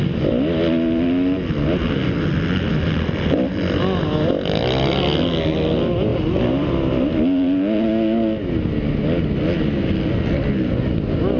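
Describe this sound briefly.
2012 Kawasaki KX250F's single-cylinder four-stroke engine at race pace, revving up and down again and again through the gears, with wind rushing over a helmet-mounted microphone.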